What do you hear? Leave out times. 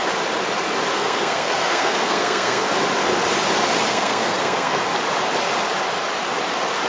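Sea waves breaking and washing over shoreline rocks.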